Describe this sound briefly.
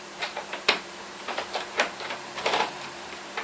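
Irregular clicks and taps of 00 gauge model locomotives being handled and set down on the track, over a faint steady hum.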